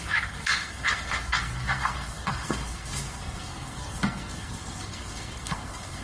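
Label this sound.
animal feeder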